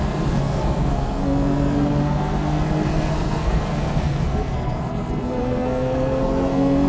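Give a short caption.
2016 Porsche 911 GTS flat-six engine running under power at track speed, heard from inside the cabin over heavy tyre and road noise.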